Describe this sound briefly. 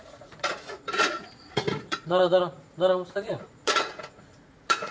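Aluminium pot lids, a ladle and a metal serving spoon clanking and clinking against aluminium cooking pots in irregular sharp knocks, each with a short metallic ring.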